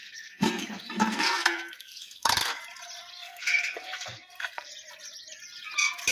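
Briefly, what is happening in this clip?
A steel milk pail being rinsed in a water trough.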